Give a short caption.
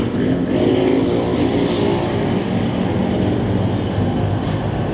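Small-engine dirt-track race cars running together on the oval, their engines sounding continuously and overlapping.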